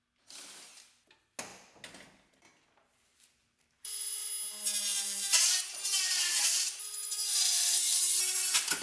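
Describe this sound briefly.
A string of short scrapes, knocks and clicks from hand work.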